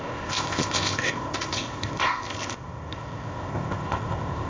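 A Crock-Pot slow cooker's glass lid is handled and set onto the crock over a plastic liner: rustling and clatter, with one sharp clack a little over two seconds in. Then come a few light clicks as the control-panel buttons are pressed to set it on low.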